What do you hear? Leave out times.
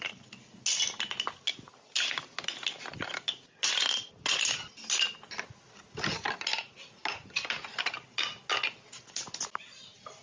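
Small wooden offcuts clattering and knocking as they are handled and stacked on a machine's steel table.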